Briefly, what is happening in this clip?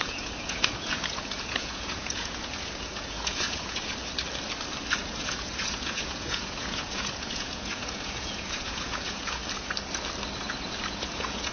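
Wild boar crunching maize kernels: irregular sharp cracks and clicks over a steady background hiss.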